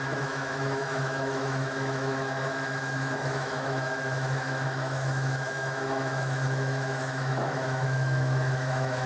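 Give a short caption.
Electric orbital sander running steadily as it is worked back and forth across a hardwood board, a constant motor whine with slight wavering as the pressure changes.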